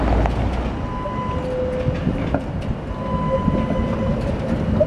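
Tatra T3 tram rolling along its rails through a curve: the wheels click over the rail joints and a thin steady whine comes and goes over a low rumble.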